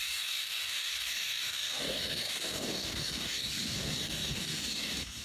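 Zip-line trolley running along the steel cable with a steady high rushing whine, mixed with wind buffeting the microphone. The rushing drops off about four and a half seconds in.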